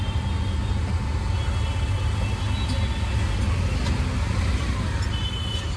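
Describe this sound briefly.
An auto rickshaw's small engine running steadily underway in city traffic, heard from inside the open passenger cabin as a continuous low drone with road noise. Horns from the surrounding traffic toot at intervals.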